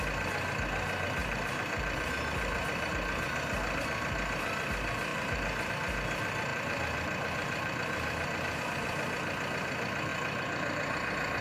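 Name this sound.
backhoe loader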